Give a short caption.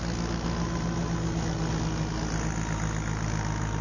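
Al-Ghazi tractor's diesel engine held at full throttle, driving a PTO-powered paddy thresher as it blows straw out of its chute; a steady, loud running sound.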